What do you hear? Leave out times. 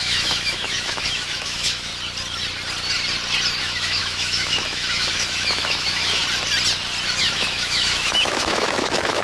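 Cliff swallow colony chattering: many quick, high chirps overlapping without pause.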